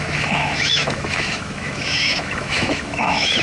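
Sea water lapping and splashing against a plastic kayak's hull in a light chop, in repeated short washes.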